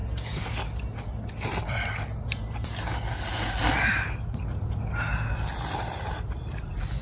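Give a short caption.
People slurping spicy ramen noodles and sipping broth from bowls.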